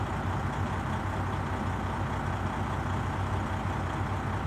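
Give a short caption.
A machine running steadily and unchanging, with a constant hum, like an engine idling.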